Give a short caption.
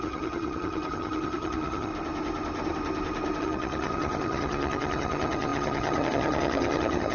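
Singer Heavy Duty HD6705C computerized sewing machine stitching a buttonhole.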